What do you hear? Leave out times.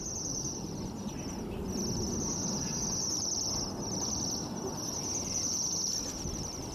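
A flock of Bohemian waxwings giving their high, ringing trills, one run after another almost without a break, over a low steady background rumble.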